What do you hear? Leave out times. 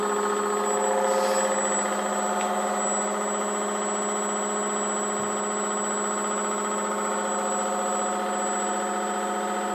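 The electric motor and propeller of an FMS Me 109 RC model running steadily on the bench, a continuous whine made of several held tones.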